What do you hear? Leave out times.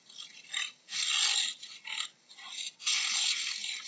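Jaguar's sawing call.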